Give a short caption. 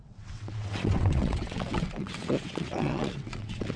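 A low steady hum.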